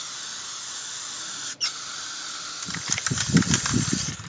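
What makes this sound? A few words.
spray paint can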